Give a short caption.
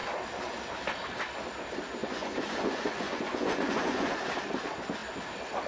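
Train running along the track: a steady rumble with irregular clicks of wheels passing over rail joints.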